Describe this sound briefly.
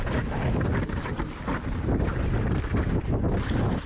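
Mountain bike descending a rocky dirt trail: wind rushing over the bike-mounted camera's microphone and tyres rolling over dirt and stones, with frequent small knocks and rattles from the bike going over bumps.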